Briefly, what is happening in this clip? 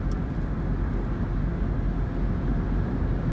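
Steady low road and engine rumble heard from inside a car travelling on a highway.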